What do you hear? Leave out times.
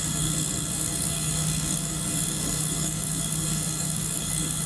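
Small circulation pump and tabletop ultrasonic cleaners running together.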